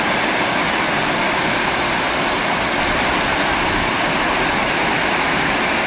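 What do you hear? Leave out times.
Swollen floodwater from rain and snowmelt rushing steadily.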